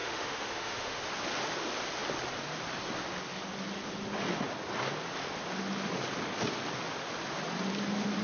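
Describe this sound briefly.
Outboard engines of boats running through rough inlet waves, with surf and wind throughout.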